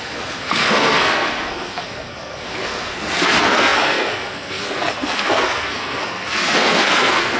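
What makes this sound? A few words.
lake waves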